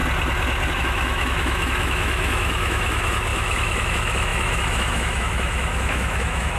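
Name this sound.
diesel locomotive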